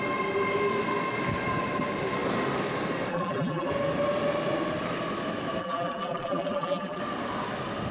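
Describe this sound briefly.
Passenger train running through the station.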